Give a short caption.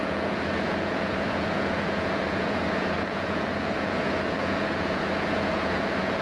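Sightseeing cruise boat's engine running steadily under way: a loud, even drone with a steady hum and a fast low throb.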